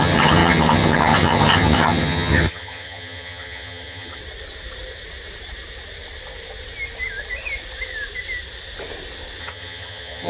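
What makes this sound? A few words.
mortar and pestle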